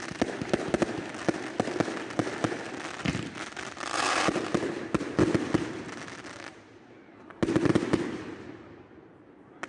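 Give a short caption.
Aerial fireworks going off.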